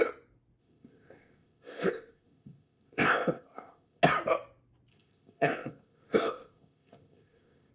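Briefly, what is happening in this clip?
A man coughing in about seven short, sharp, separate bursts.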